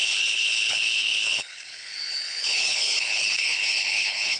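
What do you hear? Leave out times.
Angle grinder with an abrasive disc grinding a stainless steel knife blank: a high motor whine over the hiss of the disc on metal.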